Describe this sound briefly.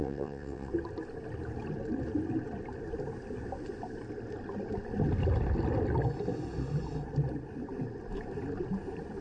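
Underwater sound of scuba divers breathing through their regulators.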